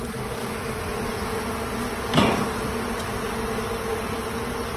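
Honey bees humming steadily in a swarm around an open hive box, a low even drone. A short thump comes about two and a half seconds in.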